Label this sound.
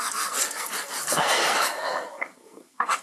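pastel stick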